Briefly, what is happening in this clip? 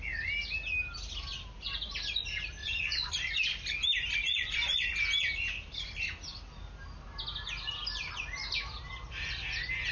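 A chorus of small birds chirping and singing.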